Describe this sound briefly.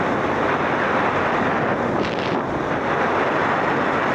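Wind rushing over a helmet-mounted camera's microphone while riding a Yamaha Super Ténéré motorcycle, with the engine's steady low hum underneath.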